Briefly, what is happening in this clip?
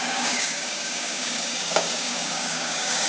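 Parlux 2100-watt hair dryer running steadily while reverse-osmosis-filtered water pours over it from the sink tap, the fan's whir mixed with splashing water.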